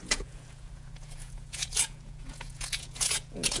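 A steel trowel scooping stiffening hydraulic cement out of a plastic bucket and pressing it against a concrete wall: a few short scrapes and taps, spread out, over a low steady hum.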